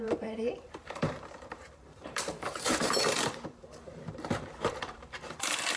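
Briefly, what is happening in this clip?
Kitchen knife chopping cucumber and carrot on a wooden cutting board.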